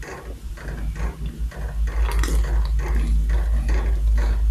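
Wooden spatula stirring hot milk in a steel pot, scraping the pan in quick strokes about three times a second, as custard mix is stirred in continuously to keep lumps from forming.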